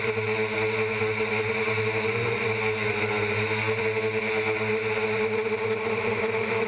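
DJI Flame Wheel 450 quadcopter's brushless motors and propellers running steadily in flight, heard up close from a camera mounted on the frame: a constant buzzing hum with one strong pitch that wavers slightly.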